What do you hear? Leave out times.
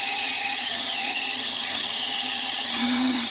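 Angle grinder clamped in a vise running a wire wheel brush, with small screws held in pliers pressed against the wheel to clean off rust; the motor's steady hum sags in pitch again and again as each part is pushed onto the wheel.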